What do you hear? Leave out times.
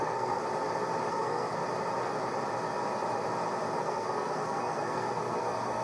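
TOS SN63B lathe running under a heavy high-feed roughing cut, a carbide insert turning a metal wheel hub: a steady mechanical drone with a constant whine in it and no let-up.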